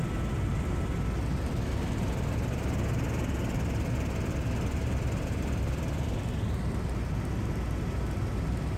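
Helicopter in flight heard from inside the cabin: a loud, steady drone of rotor and engine noise, heaviest in the low end.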